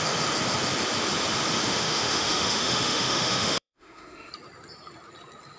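Steady loud rushing noise with a few steady high tones through it, which cuts off abruptly about three and a half seconds in. After the cut comes a much quieter outdoor background with faint high chirps.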